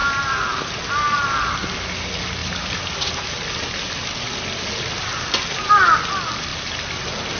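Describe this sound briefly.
Steady rush of falling water from a fountain, with birds calling over it.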